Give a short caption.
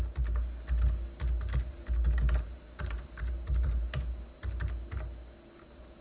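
Typing on a computer keyboard.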